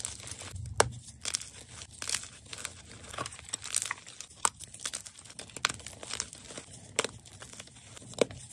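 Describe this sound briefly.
Blocks of dyed gym chalk crushed and crumbled by hand: dry, crisp crunching with many sharp cracks as the blocks break apart into powder.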